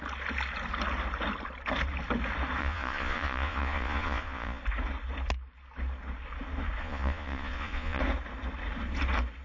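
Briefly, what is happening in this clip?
Water rushing and splashing against the nose of a stand-up paddleboard as it rides and is paddled through surf, heard close up from a camera on the board, with a heavy rumble of wind on the microphone.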